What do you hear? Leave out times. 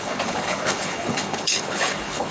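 Light scattered clicks and taps of drumsticks being handled.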